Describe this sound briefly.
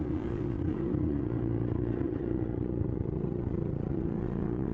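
Built racing mini bike's small engine running hard at high revs with a steady high pitch.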